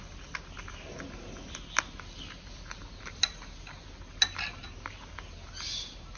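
A metal spoon clinking against a bowl as food is scooped: three sharp clinks about a second apart, the later two briefly ringing, among fainter small ticks.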